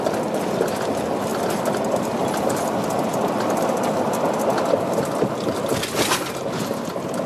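Steady driving noise heard from inside a vehicle's cabin: tyres on a concrete causeway, engine and wind mixed in an even rumble.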